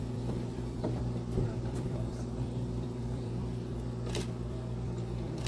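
A steady low mechanical hum, with three brief faint clicks.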